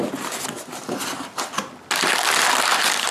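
A knife slitting the packing tape down the middle of a cardboard box. About one and a half seconds in, a louder crackling rustle follows as the flaps are opened and crumpled brown packing paper is handled.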